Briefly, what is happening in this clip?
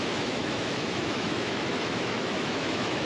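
A river in flood: muddy floodwater rushing and churning below, a loud, steady rush of water.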